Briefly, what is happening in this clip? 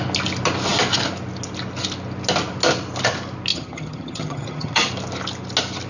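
Big metal spoon clinking and scraping against a stainless steel pot while mashing boiled red potatoes with milk. Irregular sharp clinks.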